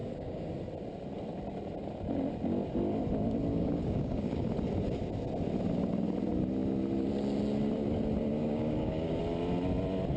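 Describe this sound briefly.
Dirt bike engine heard from a helmet-mounted camera while riding.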